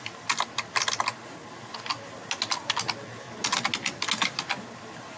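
Typing on a computer keyboard: several bursts of quick keystrokes with short pauses between them, stopping shortly before the end.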